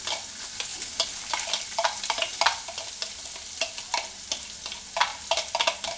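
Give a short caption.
Chopped onions frying in hot oil with whole cumin seeds in a nonstick kadai.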